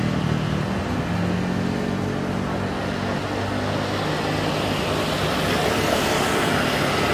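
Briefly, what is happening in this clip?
Boeing 787-8 Rolls-Royce Trent 1000 turbofans running at takeoff thrust as the airliner rolls, lifts off and climbs out.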